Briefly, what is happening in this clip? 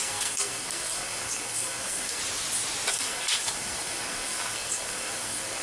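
Scattered small clicks and taps of hand tools and tiny plastic model parts being handled and set down on a wooden desktop, over a steady faint hiss.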